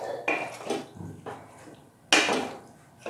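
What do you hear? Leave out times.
Wooden spatula stirring chicken in coconut milk in a stainless steel pot, scraping and knocking against the pot in a few short strokes.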